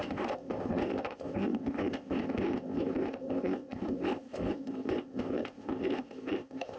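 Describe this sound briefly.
Dry chalk being bitten and chewed close to the microphone: a rapid, unbroken run of crisp crunches as the chalk breaks up in the mouth.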